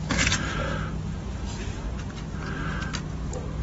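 Metal hand tools, a wrench and a screwdriver, clinking as they are picked up off a bench: a sharp clatter about half a second in, then a few lighter clicks, over a faint steady low hum.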